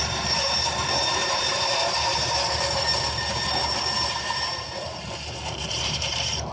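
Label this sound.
power tool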